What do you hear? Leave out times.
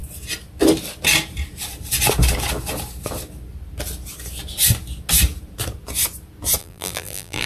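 Paper and craft tools being handled on a desk: rustling, rubbing and scraping of paper with scattered sharp clicks and taps.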